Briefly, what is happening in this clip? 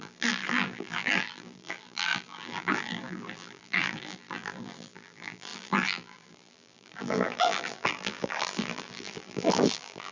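A French bulldog howling: two long howls that slide downward in pitch, with short yelps between them.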